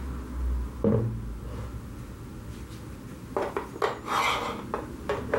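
A wooden block set down on a board with one sharp knock, then a run of light metallic clicks and scraping as a small brass bracket is put down and slid against the wood.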